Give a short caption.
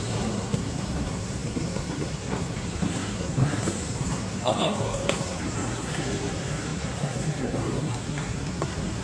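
Indistinct voices of people talking across a gym, with scattered knocks and thuds from rubber balls rolled and caught on a hardwood floor.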